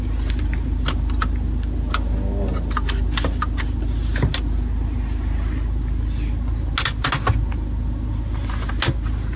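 Steady low hum inside a car cabin, with sharp plastic clicks and knocks from the centre console and hand parking brake being handled. There is a single click about four seconds in, a quick cluster of clicks around seven seconds, and one more near the end.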